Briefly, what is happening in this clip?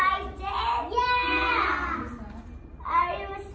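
Young children's voices singing.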